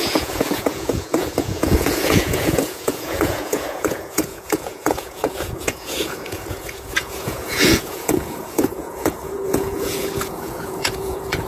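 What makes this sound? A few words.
hammer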